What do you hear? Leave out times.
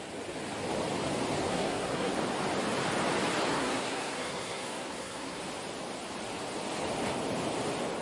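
Sea waves breaking on the shore.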